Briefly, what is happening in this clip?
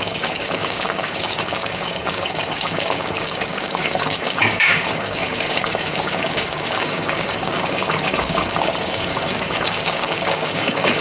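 Chicken in thickening coconut-milk sauce simmering in a frying pan, a steady sizzling bubble, with a wooden spoon stirring and scraping through it and scattered small knocks on the pan.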